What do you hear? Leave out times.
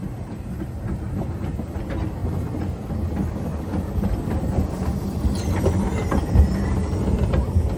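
Ffestiniog Railway steam locomotive Blanche, a small narrow-gauge Hunslet saddle tank, running light slowly past at close range.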